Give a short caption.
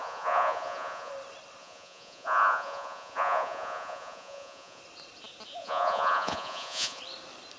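Siberian roe deer bucks barking at each other.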